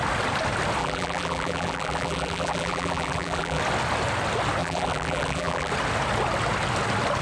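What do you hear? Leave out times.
Shallow rocky stream rippling over stones in a riffle: a steady, even sound of flowing water.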